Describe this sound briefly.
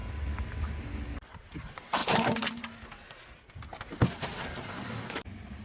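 A car tyre rolling slowly over brittle plastic toys and crushing them: a string of separate sharp cracks and crunches of breaking plastic, with a low rumble from the car between some of them.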